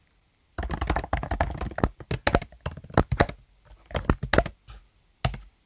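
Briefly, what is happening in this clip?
Typing and clicking on a computer keyboard.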